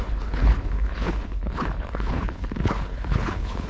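Footsteps in snow, about two steps a second, over a steady low rumble.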